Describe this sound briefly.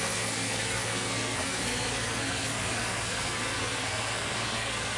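New Idea 705 Uni System with its Uni Chopper forage harvester running steadily under load while cutting and chopping standing corn and blowing the silage into a forage wagon: a steady engine hum under the dense mechanical rush and clatter of the chopper.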